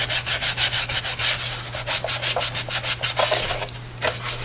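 Hand sanding of Bondo body filler on a plastic motorcycle side cover of a 1972 Honda CB175, using a small sanding block. It is a fast, rhythmic back-and-forth rasp of about six strokes a second, with a brief pause about four seconds in. This is the final smoothing of the filler before primer sealer.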